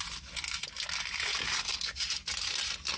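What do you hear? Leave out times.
A man chewing a mouthful of steak and cheese wrap close to the microphone, with many small wet clicks.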